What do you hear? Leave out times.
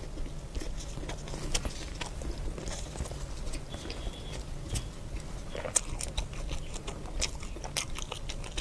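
Close-miked eating sounds: a person biting into and chewing a soft bread loaf with an egg crust, with many small sharp mouth clicks. A steady low hum runs underneath.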